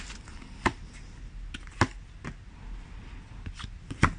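Tarot cards being handled and drawn from the deck: a few scattered soft clicks of card against card, the clearest about two seconds in and near the end.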